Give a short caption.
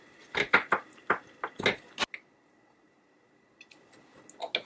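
Wooden spoon stirring thick oatmeal risotto with melting cheese in a saucepan: a quick run of short, soft scrapes and sticky stirring sounds, a pause.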